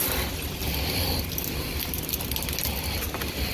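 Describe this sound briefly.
Water spraying from a garden hose's pistol-grip nozzle into a plastic jug, in stretches of hiss, over a steady low hum.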